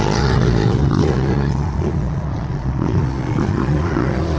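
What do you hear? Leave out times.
Dirt bike engine revving and shifting as it rides a dirt track, the pitch climbing and dropping over and over.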